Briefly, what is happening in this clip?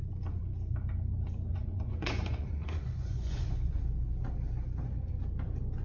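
A hand hex driver working the small bolts on a motorcycle's plastic side panels.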